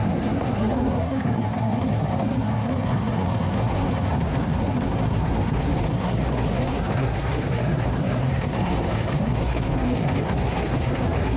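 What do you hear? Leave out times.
1969 Chevrolet Chevelle SS's V8 engine running at a steady idle.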